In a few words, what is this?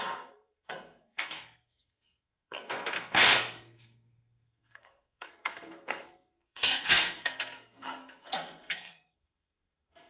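table saw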